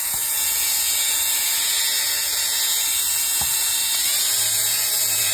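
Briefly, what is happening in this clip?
Rechargeable fabric shaver (lint remover) running: its small electric motor and spinning blades make a loud, steady whir.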